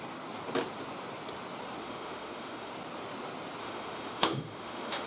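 Hand pop-rivet gun setting a steel pop rivet in a cab corner patch panel. There is a small click about a second in, then a sharp snap about four and a half seconds in as the mandrel breaks off, which means the rivet is fully set. A few lighter clicks follow, over a steady hiss.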